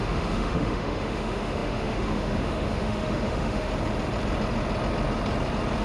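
McCormick X7.621's 6.7-litre six-cylinder diesel engine running steadily at close range.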